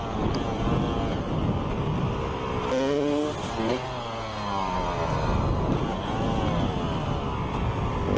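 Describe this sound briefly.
Dirt bike engine heard close from the rider's helmet, revving up and down again and again as the rider opens and closes the throttle.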